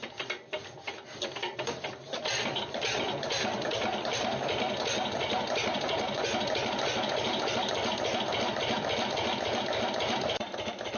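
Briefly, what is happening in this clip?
Small motor of a miniature model diesel engine spinning up and running, driving a belt, pulley and crank that work a toy hand pump, with a fast steady clatter.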